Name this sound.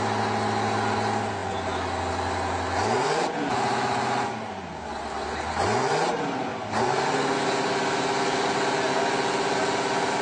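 tractor engine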